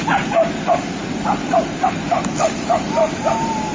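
A hunting dog yipping over and over, about three short, high yelps a second, with one longer drawn-out whine near the end.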